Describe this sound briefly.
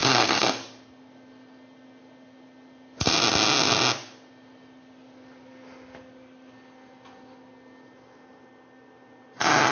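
MIG welder tack-welding a steel bracket to a square steel tube.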